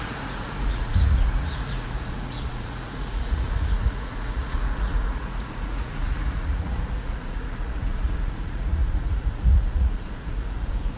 Soundscapes > Nature
Daytime ambient sounds with birds
bird, birds, nature, field-recording